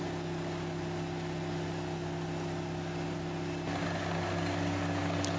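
Engine of a truck-mounted water well drilling rig running steadily, a constant low drone. About three and a half seconds in, a rougher rushing noise joins it.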